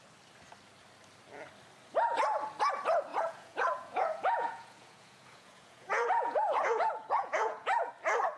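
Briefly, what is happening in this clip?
Dogs barking excitedly in rapid volleys while they play, with brief lulls between bursts.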